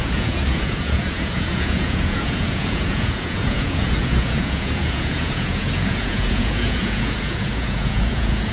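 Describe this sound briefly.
Steady outdoor background noise: a low rumble with a hiss over it.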